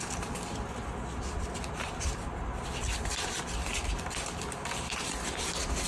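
Paper dollar bills rustling and flicking as they are counted by hand: faint, scattered crisp crackles, more frequent in the second half.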